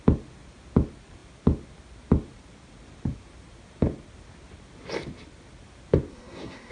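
Rubber platform sole of a canvas high-top Converse sneaker tapping down on a hard floor: about eight sharp taps, roughly one every two-thirds of a second, with a gap and softer scuffs of the sole near the end.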